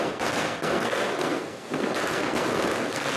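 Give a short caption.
A beehive rocket tower (Taiwanese fengpao) firing a dense, unbroken barrage of rockets and firecracker bangs.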